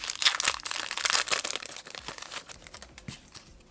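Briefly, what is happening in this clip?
Foil Pokémon booster-pack wrapper crinkling as it is handled and the cards are pulled out of it.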